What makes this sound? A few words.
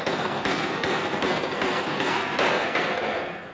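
hammer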